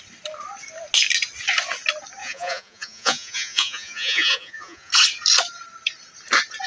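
Close-up eating of cooked snails by hand: a series of sharp clicks from shells and lips, mixed with short sucking slurps as the snail meat is drawn out of the shell.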